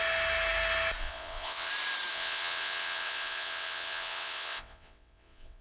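Dyson Airstrait air straightener running on its dry setting: a loud, steady rush of air over a high motor whine. The whine shifts pitch and settles about one and a half seconds in, and the sound cuts off about a second before the end.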